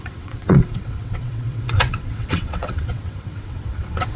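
Pages of a large glossy photo book being turned and pressed flat by hand: a few scattered soft paper taps and rustles, the loudest a dull thump a little under a second in.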